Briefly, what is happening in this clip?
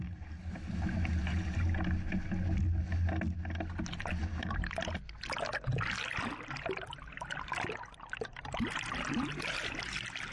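Water rushing and splashing against the hulls of a Pati Català sailing catamaran moving fast through choppy sea, with heavy wind rumble on the microphone.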